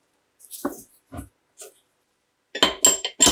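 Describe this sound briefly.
Steel parts of an SA-26 submachine gun being handled, tooled and set down: a series of separate metallic clinks, knocks and scrapes.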